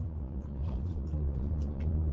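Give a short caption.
Car driving along a road: a steady low rumble of engine and tyre noise, with a few brief hissy swells.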